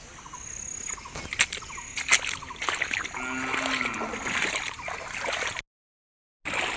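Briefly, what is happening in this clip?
Footsteps sloshing and splashing through shallow floodwater on a footpath.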